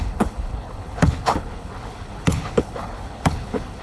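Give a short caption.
A netball repeatedly striking a painted concrete-block wall.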